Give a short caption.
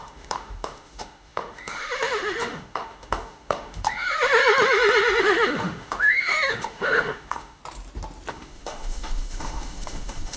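Horse hooves clip-clopping, with several whinnies.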